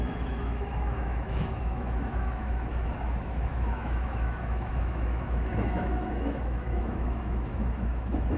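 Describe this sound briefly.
JR West 221 series electric train running, heard from on board: a steady low rumble of wheels on rail.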